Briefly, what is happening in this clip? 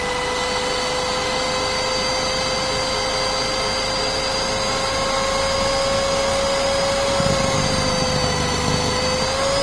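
Electric hand mixer's universal motor running flat out with its beaters whisking cream.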